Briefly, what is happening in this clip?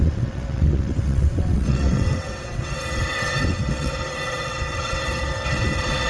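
Crankshaft grinder's abrasive wheel grinding a crankshaft journal.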